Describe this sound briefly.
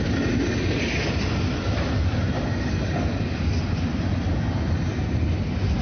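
Double-stack intermodal freight cars rolling past over a grade crossing: a steady rumble of steel wheels on rail with clickety-clack over the joints and a few sharp clanks from the couplings and well cars.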